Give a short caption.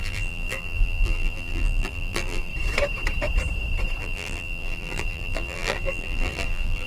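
Night insects droning on one steady high note, with scattered clicks, taps and rustles of camp gear being handled close by.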